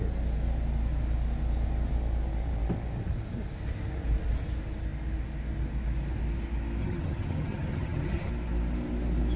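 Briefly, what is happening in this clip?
Road traffic: cars and a motor scooter driving past, their engines running over a steady low rumble.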